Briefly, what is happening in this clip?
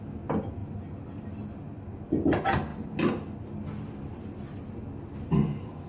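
A few short clinks and knocks of tile pieces being handled and set against each other at the shelf.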